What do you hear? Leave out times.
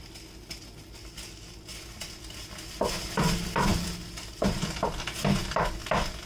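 Wooden spoon stirring ground meat browning in a large metal pot.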